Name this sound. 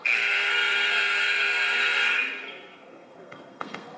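scoreboard horn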